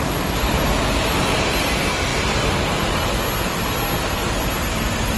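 A 100 kg induction aluminium melting furnace and its power supply running during a test run, giving a steady, even machine noise with no breaks.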